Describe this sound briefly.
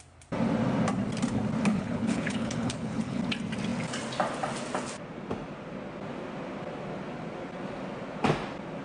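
Cooking sounds.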